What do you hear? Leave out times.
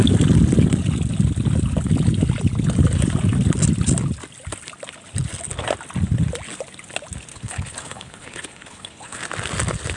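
Water sloshing and splashing.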